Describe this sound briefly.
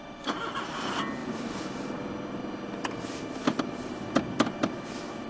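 Small clicks and knocks inside a 1992 Nissan March as its switches, stalks and dashboard parts are handled.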